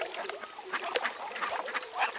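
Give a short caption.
A family of mute swans and their cygnets feeding on the water: continual splashing and dabbling of bills, with soft waterfowl calls and a few short high bird chirps.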